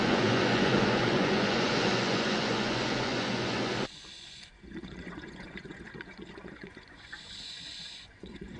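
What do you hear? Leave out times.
Underwater water noise.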